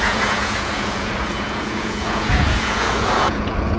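A vehicle engine running steadily under a noisy rumble, with a single low thump about two and a half seconds in.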